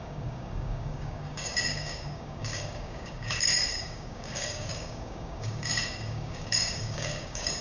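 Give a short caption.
Small hand-held percussion objects clinked together: about a dozen irregularly spaced high clinks, each with a short ring.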